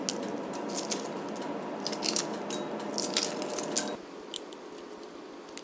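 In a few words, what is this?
potato masher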